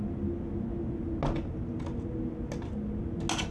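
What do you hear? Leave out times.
A low, steady droning rumble with a few held hum tones, broken by sharp clicks.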